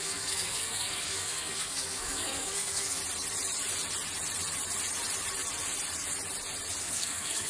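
Steady faint hiss with no distinct events.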